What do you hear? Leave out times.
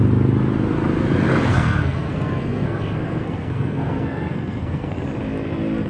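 Motorcycle and motorcycle-tricycle engines running past on the street, their pitch rising and falling as they go by.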